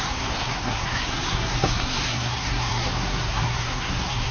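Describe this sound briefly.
Steady trickle and splash of water circulating in a large reef aquarium, over a constant low hum.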